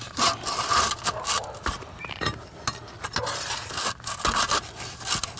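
Irregular scraping and light clicks as skylight roof flashing is shifted on asphalt shingles and a flat tool scrapes along its edge, dry-fitting it under the shingles.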